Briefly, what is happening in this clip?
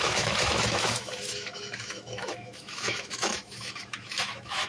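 Liquid poured from a bottle onto powder-coated cleaning sponges in a plastic tub, with wet crackling and pattering.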